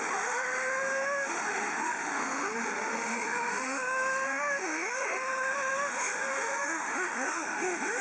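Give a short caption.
Several 1/8-scale nitro RC buggy engines racing together, each revving up and down in pitch as the cars accelerate and brake, their overlapping tones forming a continuous loud buzz.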